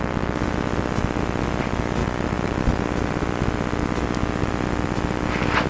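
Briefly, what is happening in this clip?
Open telephone line on hold, with a steady hum and hiss.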